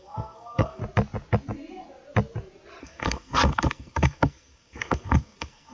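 Irregular clicking and tapping of a computer keyboard and mouse, about two dozen sharp clicks in quick groups with a short pause near the end.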